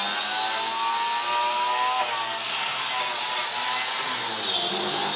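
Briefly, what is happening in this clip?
Angle grinder spinning a non-knotted wire wheel against a car body's sheet-metal seams, scrubbing out the seam sealer. Its motor whine keeps rising and dipping in pitch as the wheel is pressed in and eased off.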